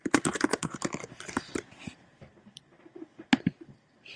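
Typing on a computer keyboard: a quick run of keystrokes over the first two seconds, spelling out a short word, then a few separate clicks.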